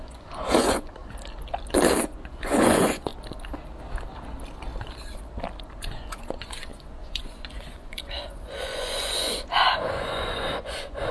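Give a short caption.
A person slurping noodles off chopsticks, with chewing between.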